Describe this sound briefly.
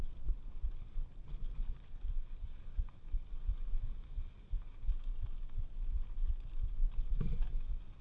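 Mountain bike riding fast down dirt singletrack: wind buffeting the camera microphone in irregular low thumps, over a steady hiss of tyres on dirt.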